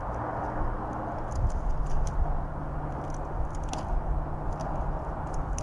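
Dry nest sticks and grass crackling as two bald eagles poke at the nest bowl: small clusters of quick, sharp clicks, four times, over a steady outdoor hiss.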